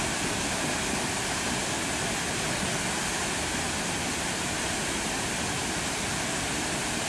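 Waterfalls pouring into a river pool: a steady, even rush of falling water.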